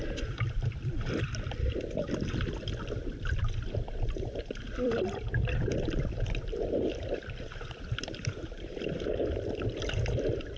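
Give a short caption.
Muffled, gurgling water sloshing over a GoPro camera held just under the surface, with a steady low rumble, uneven swells and scattered small clicks and knocks.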